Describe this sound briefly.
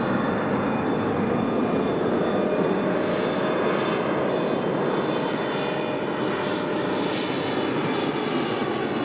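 Boeing 777 freighter's twin GE90 turbofan engines going by as it comes in to land, a loud jet noise with a whine that slides down in pitch as it passes.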